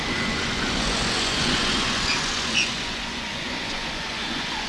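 Riding noise from a Honda TMX125 Alpha motorcycle under way: a steady rush of wind and road noise with the small single-cylinder engine running underneath, and two short high chirps a little past the middle.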